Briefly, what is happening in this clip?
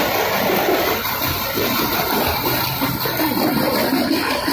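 Water splashing and churning as a child moves her arms through a shallow swimming pool, a steady rush of splashing.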